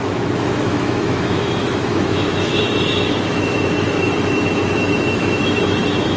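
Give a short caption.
Vaayu compressor air cooler running, its blower fan giving a steady, even noise with a low hum under it.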